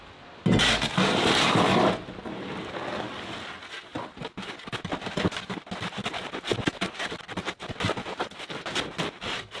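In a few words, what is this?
concrete mixing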